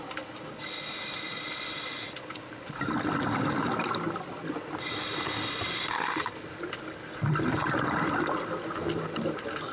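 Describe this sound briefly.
Scuba regulator breathing underwater: a hissing inhale through the demand valve.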